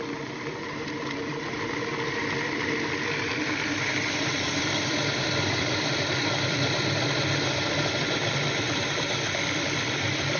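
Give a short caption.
Sammic CK-38V food processor's 8-quart emulsifier running at speed 3 (900 RPM), its blade churning a batch of product with a steady whir.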